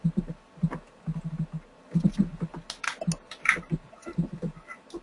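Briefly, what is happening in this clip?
Computer keyboard typing and clicking.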